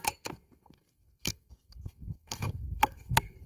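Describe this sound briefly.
Irregular sharp clicks and knocks from an air rifle and its tripod being handled and swung.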